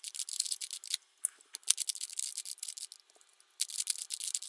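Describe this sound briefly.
Plastic Rubik's cube being turned rapidly by hand, sped up: a dense, fast run of clicks and rattles from the layers snapping round.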